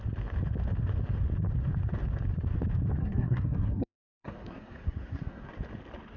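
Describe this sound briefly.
Wind buffeting the microphone during a mountain bike ride on a dirt trail, with scattered knocks and rattles from the bike.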